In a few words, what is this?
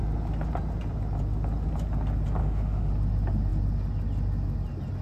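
truck engine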